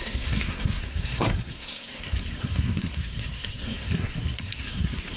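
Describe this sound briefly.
Mountain bike riding down a rough dirt singletrack: knobby tyres rolling over dirt, roots and rocks, with the bike rattling and an uneven rumble that swells and dips, and occasional sharp knocks.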